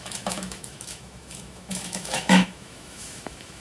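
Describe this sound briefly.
Irregular clicks and rustles of a handheld phone being handled close to its microphone, in clusters.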